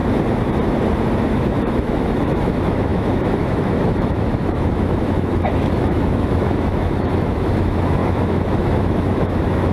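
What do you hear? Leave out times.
Light aircraft's piston engine and propeller running steadily, with airflow rushing over the microphone, through final approach and landing rollout.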